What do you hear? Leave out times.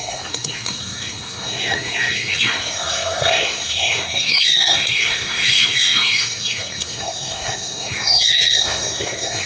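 Birds chirping and calling outdoors.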